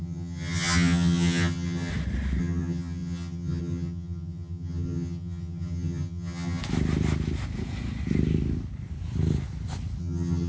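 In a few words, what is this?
cat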